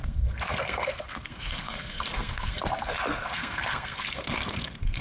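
A small white bass splashing and thrashing at the water's surface as it is reeled to the bank and landed in a net, with irregular splashes and drips starting about half a second in.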